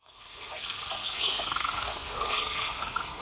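Recorded nature soundscape laid under a picture page: a steady, high-pitched insect-like chirring with short falling calls repeating about twice a second. It fades in just after the start.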